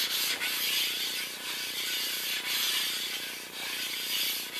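An abrasive stone rubbed back and forth by hand along the cast-iron ways of an Atlas lathe bed: a gritty scraping that swells and fades with each stroke. The stoning knocks down the raised spots around dings in the ways.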